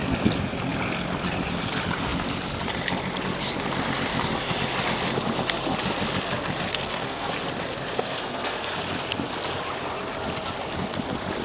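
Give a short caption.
Jet ski engine running amid wind and splashing water.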